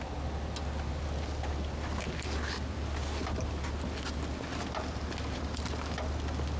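Footsteps and the light wheels of an Aerolite 103 ultralight rolling over concrete, with scattered light clicks and knocks from the airframe being pushed by hand, over a low steady rumble.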